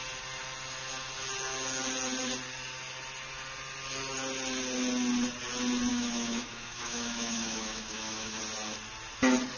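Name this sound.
rotary tool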